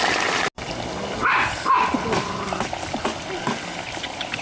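Whole fish frying in oil in a pan, an even sizzle that cuts off under a second in. Then two short, loud, high calls about half a second apart, followed by faint outdoor quiet.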